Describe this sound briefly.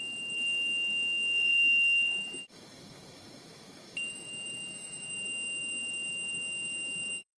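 Arduino alarm buzzer sounding one steady high-pitched beep tone, set off by the PIR motion sensor detecting movement.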